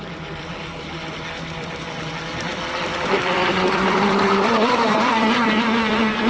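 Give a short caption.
MDS 28 two-stroke glow engine of a model power boat running at speed, its pitch bending up and down as the boat turns and skips over the waves.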